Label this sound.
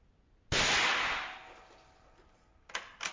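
rifle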